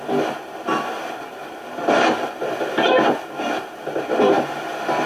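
Spirit box (ghost box) sweeping through radio stations, giving short, choppy bursts of static and broadcast voice fragments roughly once a second.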